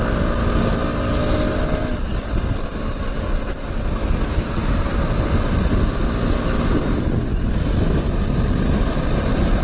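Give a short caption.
KTM Duke motorcycle's single-cylinder engine running at road speed under heavy wind rumble on the camera microphone.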